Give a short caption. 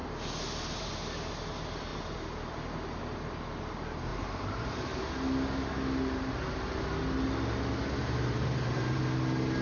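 East Midlands Railway Class 170 Turbostar diesel multiple unit pulling away.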